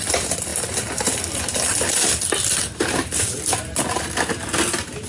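Wrapping on a box of chocolates crinkling and tearing as it is opened, in a run of irregular crackles, loudest about one and a half seconds in.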